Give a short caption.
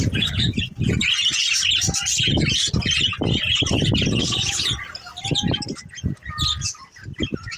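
A flock of budgerigars chattering: many overlapping chirps and squawks with hardly a break. A low rumbling noise comes and goes a few times.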